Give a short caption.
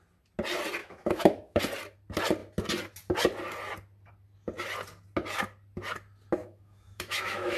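Spatula scraping cake batter out of a mixing bowl: quick repeated rasping strokes in runs, with short pauses between them.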